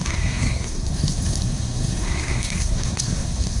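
Two faint, short, buzzy animal calls about two seconds apart, with a few faint clicks later on, over low background noise.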